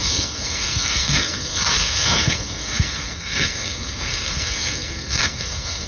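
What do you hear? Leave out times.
Grass being cut and pulled by hand.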